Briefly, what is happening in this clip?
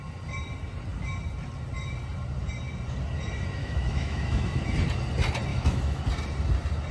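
Amtrak San Joaquin bilevel passenger cars rolling past, a low rumble of wheels on rail that grows steadily louder as the train pulls out.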